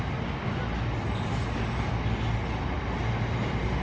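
Diesel train engine running with a steady low hum.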